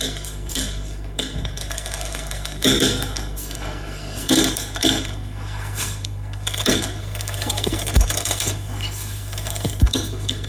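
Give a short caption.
Irregular light tapping and clicking, in small clusters, like claws or a beak on a hard surface.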